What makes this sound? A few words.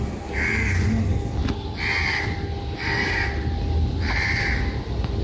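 crow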